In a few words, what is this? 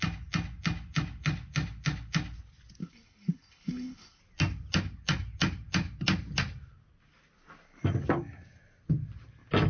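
impact wrench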